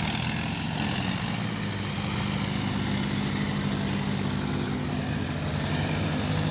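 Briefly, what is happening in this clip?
Diesel tractor engines running hard under heavy load, their pitch wavering up and down as a chain of tractors tows a Farmtrac 60 out of deep mud.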